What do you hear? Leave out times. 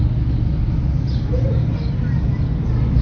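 Outdoor garden ambience.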